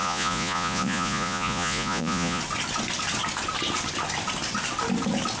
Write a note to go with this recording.
In an underground mine, a natural xylophone sound. Water is falling on thin wafers of calcite. This makes this amazing delicate sound.